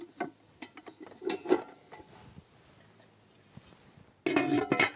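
Glass cookware knocking together as a glass lid is set onto a glass-bowl heat trap: a few light clinks, then a louder clatter of glass on glass lasting under a second near the end.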